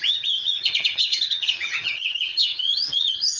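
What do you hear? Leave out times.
Oriental magpie-robin (kacer) singing nonstop: a fast, unbroken stream of varied whistled notes and quick sweeping phrases.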